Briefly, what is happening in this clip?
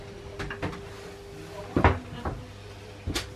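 A series of separate knocks and clunks, like cupboard or cabin doors being opened and bumped, over a steady hum with a constant tone.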